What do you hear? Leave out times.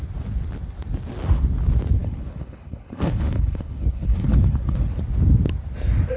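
Microphone handling noise from a headset microphone's cable and clip being handled and fastened to clothing: irregular rubbing with a low rumble, broken by knocks and clicks.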